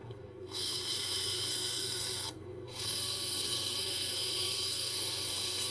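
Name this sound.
servo motor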